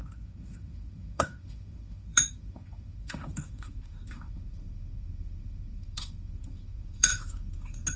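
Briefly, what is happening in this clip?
Chewing of soft kiwi fruit: many small wet mouth clicks and smacks at an uneven pace. A few louder, briefly ringing clinks of a metal spoon against the glass bowl.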